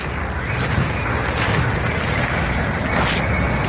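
Wind buffeting the phone's microphone as a steady low rumble, with a few crunching footsteps on the gravelly beach.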